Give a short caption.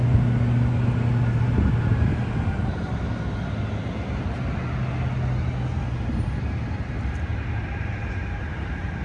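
Street traffic, with the steady hum of vehicle engines.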